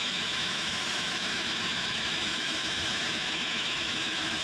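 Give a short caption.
Belt grinder running with a 120-grit ceramic belt while the bevels of a hardened steel kiridashi blade are cleaned up against it: a steady grinding noise.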